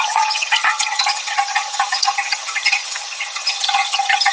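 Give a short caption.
Metal cookware ringing and clinking with liquid during coffee preparation.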